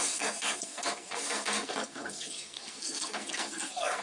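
Metal ladle stirring and scraping in a steel kadhai, with irregular clicks and scrapes against the pan, over a faint hiss of frying.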